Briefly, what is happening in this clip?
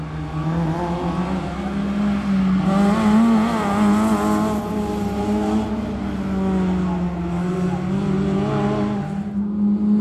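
Opel Astra slalom car's engine revving hard, its pitch climbing and dropping again and again with gear changes and lifts through the cones. At times the tyres squeal.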